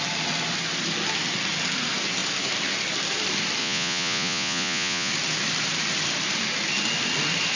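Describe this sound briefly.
Model freight train running past on curved track.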